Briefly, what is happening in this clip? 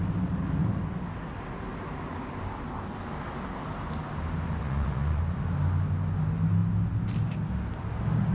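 City street traffic.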